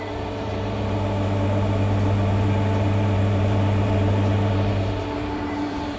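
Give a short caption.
Small round plastic duct fan running with a steady low hum.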